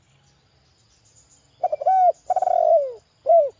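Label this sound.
dove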